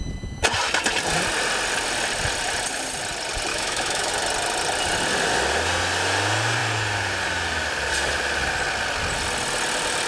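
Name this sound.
car engine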